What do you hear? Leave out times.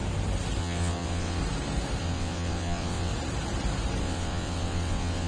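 Diesel engine and hydraulics of a SANY crawler excavator running steadily under load as it lifts and swings a bucket of wet mud.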